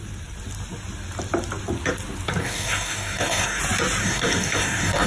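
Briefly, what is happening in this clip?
Food frying and sizzling in a pan while it is stirred, with frequent clicks and scrapes of a utensil against the pan.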